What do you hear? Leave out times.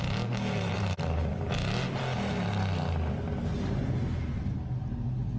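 Turbocharged GMC 2500 HD pickup engine revved several times in surges through Total Flow mufflers.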